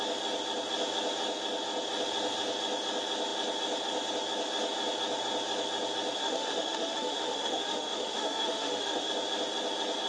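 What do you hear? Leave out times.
Radio-controlled heavy-haul truck rig running steadily as its lowboy trailer's rear ramps are raised by remote.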